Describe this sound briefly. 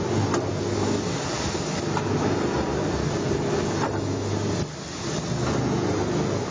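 Brine injector machine running while it injects whole chickens: a steady mechanical hum of the motor and brine pump, with faint clicks from the needle head working.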